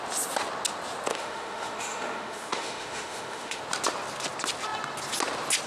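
Tennis rally on a hard court: sharp pops from racket strikes and ball bounces at irregular intervals, with players' footsteps and shoe scuffs.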